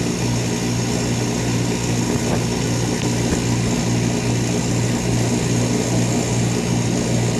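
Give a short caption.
Steady low hum of room tone, with a few faint clicks here and there.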